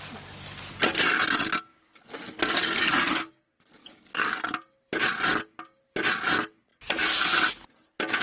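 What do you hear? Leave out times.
A steel pitchfork scraping and scooping packed dirt and spilled grain off a concrete pad, in many short, sharp scrapes and clinks.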